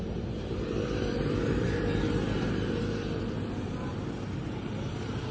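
An engine running steadily with a low hum, slightly louder about one and a half seconds in.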